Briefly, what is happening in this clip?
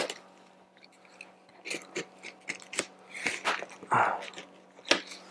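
Taped cardboard shipping box being opened by hand: packing tape cut and torn and cardboard flaps worked loose, in short, irregular crackles and crunches.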